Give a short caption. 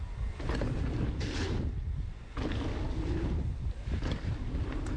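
Wind rushing over a helmet-mounted action camera's microphone while a mountain bike rolls fast on a dirt trail, with a steady low tyre rumble and several short rattles and clatters.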